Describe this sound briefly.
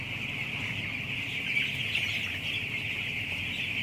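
A large flock of broiler chicks, about ten days old, peeping all at once in a dense, unbroken chorus of overlapping high chirps, over a low steady hum.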